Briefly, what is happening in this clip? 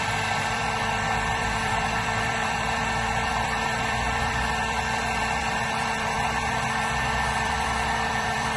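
Electric heat gun running, its fan motor blowing with a steady whine as it shrinks heat-shrink tubing over a wire's bullet connector.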